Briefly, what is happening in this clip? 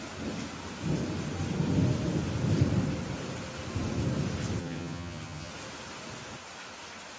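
Steady rain hiss with a roll of thunder.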